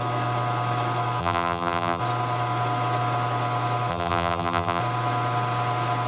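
Milling machine spindle running at a steady speed with a drill bit in the chuck: a constant hum under a whine of several steady high tones.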